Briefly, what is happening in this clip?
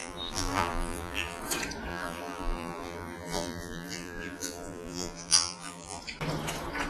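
Wet, clicky eating sounds of two people eating rice and chicken curry with their hands: fingers mixing rice on steel plates and mouths chewing.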